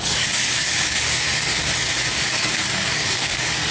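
Marinated, pounded chicken breasts sizzling steadily on hot grill grates, with a few small pops. The sizzle starts abruptly a moment in.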